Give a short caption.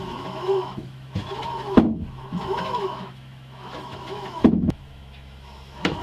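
Irregular wooden knocks and scraping as a wooden sliding pop door on a pull cord is fitted and worked.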